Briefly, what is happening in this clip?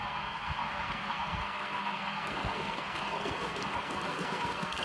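Model railway train running through a crossover of Peco medium points: a steady running noise of motor and wheels on the rails.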